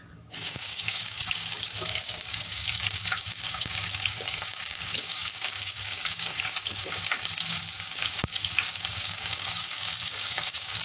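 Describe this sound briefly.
Sliced onions sizzling in hot oil in a kadhai.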